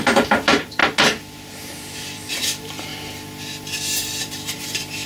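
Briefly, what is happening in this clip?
Water running and splashing as a steel axe head is rinsed off under a tap.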